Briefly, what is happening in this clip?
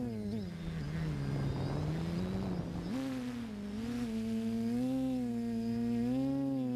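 Electric motors and propellers of a TBS FPV multirotor drone, heard through its onboard camera: a buzzing hum whose pitch follows the throttle.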